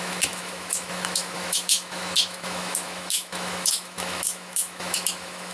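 Snap-fit plastic case of a phone power bank being pried apart at its seam with a thin blade: an irregular run of sharp clicks and small snaps as the press-fit latches work loose.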